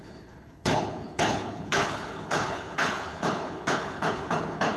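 Hammer blows on the steel frame and corrugated sheet-metal wall of a mesh cage: about ten sharp strikes, roughly two a second and quickening near the end, each dying away briefly.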